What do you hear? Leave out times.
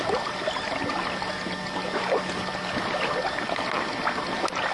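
Water splashing and gurgling along the hull of a small sailing yacht under way, with a couple of sharp clicks.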